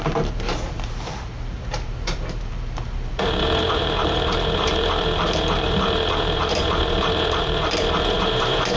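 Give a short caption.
Sailrite Fabricator industrial sewing machine, run by its servo motor, stitching through a stack of ten layers of leather: rapid ticking of the needle strokes over a steady motor whine.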